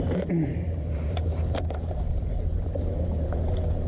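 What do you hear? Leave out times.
Electric bow-mounted trolling motor running with a steady low hum.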